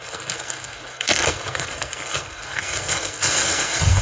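Plastic bags crinkling as they are handled and pulled open: one sharp, loud crinkle just over a second in, then steadier crinkling that grows louder near the end.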